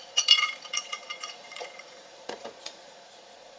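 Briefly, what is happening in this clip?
Glassware clinking and knocking on a kitchen counter.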